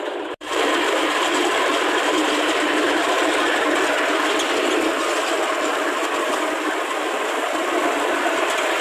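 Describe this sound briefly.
Eicher 380 three-cylinder tractor running a Redlands baler off its PTO: a steady mechanical clatter of the baler's chains and sprockets over the running engine.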